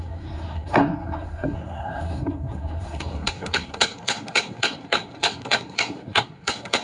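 A single knock about half a second in, then a steady run of hammer blows on a wooden block held against a Logan 200 lathe's spindle, about three to four a second, driving it into the headstock.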